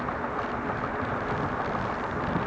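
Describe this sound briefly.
City street traffic noise heard from a moving bicycle.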